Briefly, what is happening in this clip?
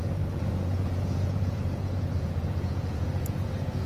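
Steady low rumble of outdoor city background noise, with no clear single source.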